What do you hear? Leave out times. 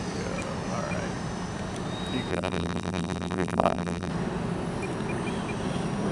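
Twin electric ducted fans of a Freewing F-22 RC jet on 8S power in flight, a steady rushing whine carried over wind noise, with faint voices in the background.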